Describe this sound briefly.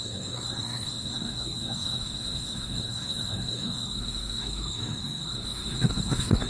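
Steady, unbroken high-pitched trilling of night insects.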